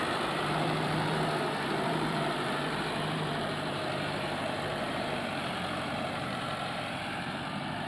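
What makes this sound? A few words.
tractor engine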